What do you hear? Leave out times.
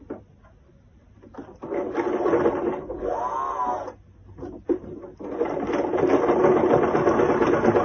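Small electric domestic sewing machine stitching in three runs.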